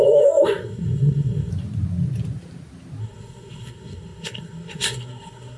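A woman's drawn-out "ooh", rising and then held on one note for under a second. Faint handling of a small lipstick box follows, with one sharp click about five seconds in.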